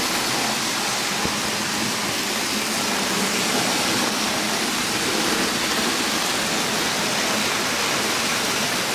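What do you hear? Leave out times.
Minitrix N-gauge model trains running on the layout: a steady whirring rattle of their small electric motors and metal wheels on the track, even and unbroken throughout.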